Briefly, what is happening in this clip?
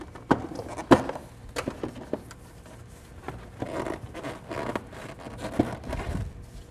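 Irregular knocks, clicks and rubbing of a car's air cleaner housing being put back together by hand over a new air filter.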